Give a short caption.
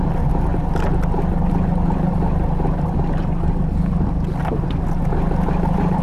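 Small outboard motor running steadily at idle on a small boat, with a few faint clicks.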